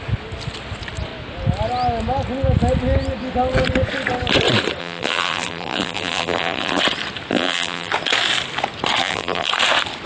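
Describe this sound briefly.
Loose stones and gravel crunching and clacking as rocks are handled and stepped among.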